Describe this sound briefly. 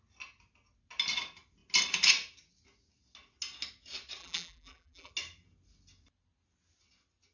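Socket ratchet wrench clicking in short, irregular runs as nuts are tightened onto bolts through a steel frame, with clinks of steel parts and tools being handled between the runs.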